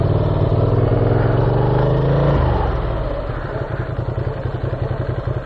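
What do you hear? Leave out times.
Ducati Monster 695's air-cooled V-twin running at low speed and ticking over, picked up through a hands-free headset microphone.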